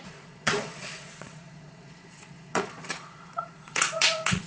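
Hands handling a sealed iPad box: a knock as the cardboard box is handled, then a cluster of small clicks and crinkles as fingers pick at the box's plastic seal tab, with a couple of soft thuds near the end, over a faint steady hum.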